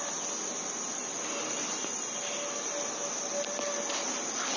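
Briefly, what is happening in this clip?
Steady high-pitched chirring of insects.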